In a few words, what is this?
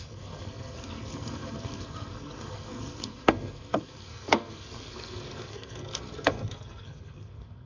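scrubbing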